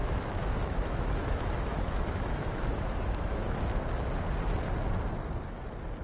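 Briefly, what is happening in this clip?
Loud wind rush and propeller and motor noise picked up by a camera riding on a flying radio-controlled model aeroplane.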